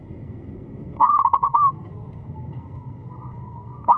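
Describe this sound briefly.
Zebra dove (perkutut) cooing.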